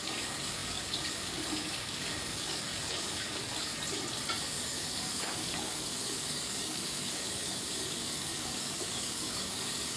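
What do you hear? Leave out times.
Bathroom sink faucet running steadily into the basin while hands are washed under the stream.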